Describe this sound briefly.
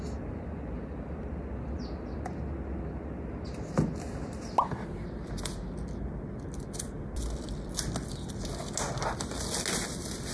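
Manga paperbacks being handled: pages flipped and riffled, with paper rustling and a few sharp taps as the books are moved and set down on the desk.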